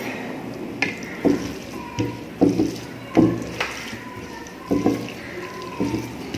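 Fingers mixing cooked rice with dal by hand on a plate: a string of short, soft wet squishes at irregular intervals, with a few light clicks of fingers against the plate.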